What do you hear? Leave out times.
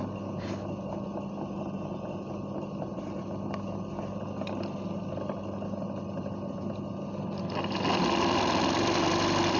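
Sewing machine doing hoop embroidery, running fast and steadily in two runs.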